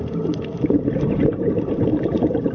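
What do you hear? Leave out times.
Underwater sound of scuba diving: a steady bubbling rumble from divers' exhaled air.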